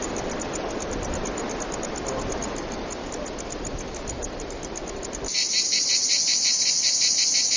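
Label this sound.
insects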